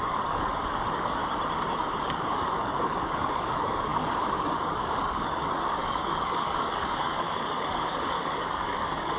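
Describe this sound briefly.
Small stream running over a riffle, a steady rushing babble of water.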